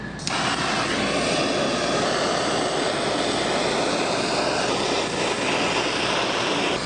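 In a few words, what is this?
blowtorch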